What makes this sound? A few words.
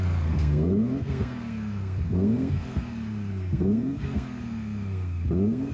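car exhaust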